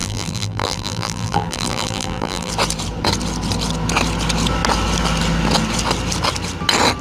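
Pestle grinding wet spice paste on a flat stone mortar (cobek), with irregular knocks and wet scraping strokes of stone on stone. The paste is nearly ground smooth.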